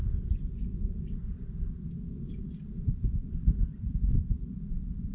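Uneven low rumble of wind buffeting the microphone, over a steady high-pitched insect chorus in the grass.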